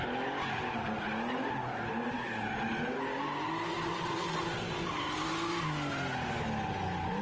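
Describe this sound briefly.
Turbocharged BMW 328's straight-six engine revving up and down over and over as the car drifts in circles, its rear tyres squealing and scrubbing continuously on the asphalt.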